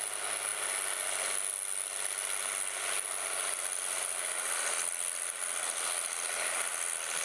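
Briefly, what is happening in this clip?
Case IH 956 XL tractor's six-cylinder diesel engine running steadily under load as it pulls a reversible plough through wet, heavy soil.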